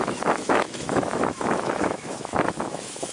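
Footsteps crunching on packed, frozen snow at a walking pace, about two to three steps a second.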